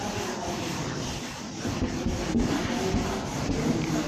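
Whiteboard eraser rubbing across a whiteboard, wiping off marker writing in continuous strokes, with one light knock about two and a half seconds in.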